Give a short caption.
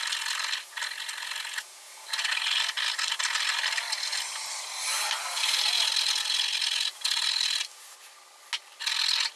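A small hand file rasping on the steel crossguard's slot in uneven runs of strokes, filing down the high points so the guard will seat on the blade.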